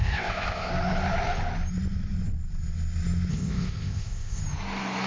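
An 1100 bhp racing semi truck's engine running hard, its pitch shifting up and down, with tyres squealing and sliding over the first couple of seconds. A thin high whistle rises and falls in the middle.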